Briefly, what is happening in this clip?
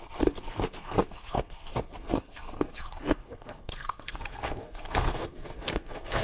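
Soft crushed ice being bitten and chewed in big bites.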